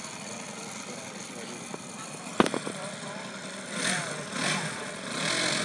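Small RC model airplane engine idling as the plane lands and taxis on grass, getting louder from about five seconds in as it comes closer. A sharp click about two seconds in.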